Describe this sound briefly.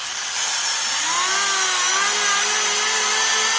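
An electric angle grinder and an electric hand planer run together at full speed, a loud steady motor whine with a high-pitched edge.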